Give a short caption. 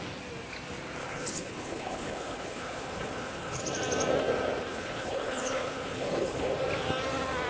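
Honeybees buzzing faintly at a hive entrance, the hum wavering and swelling as bees fly close.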